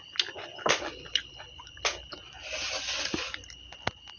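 Close-miked eating sounds: chewing with wet mouth clicks and smacks, and fingers squishing rice and mashkalai dal on a steel plate. A breathy hiss lasts a little under a second near the middle, over a faint steady high whine.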